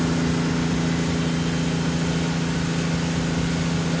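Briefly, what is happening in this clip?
Wakeboard tow boat's engine running at a steady towing speed, a constant drone that holds one pitch, over the rush of water.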